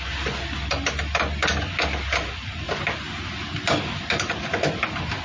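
Irregular metallic clicks and taps of a hand tool working on a jeepney's battery terminal clamps and cables, about a dozen sharp ticks spread over several seconds, as the battery is being disconnected.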